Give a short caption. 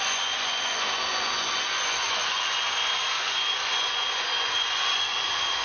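Electric sheep-shearing handpiece running steadily with a high whine as it cuts the wool from a sheep's brisket and belly.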